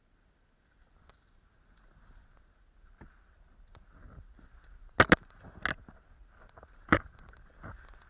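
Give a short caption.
Inflatable boat being rowed close along a bank of dry grass: faint rustling and brushing.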